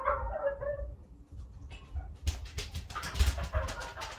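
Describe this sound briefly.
Small dog whimpering in a few short bursts.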